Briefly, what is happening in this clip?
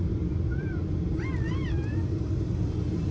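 Steady rumble of engine and airflow noise inside a Boeing 777 airliner's passenger cabin.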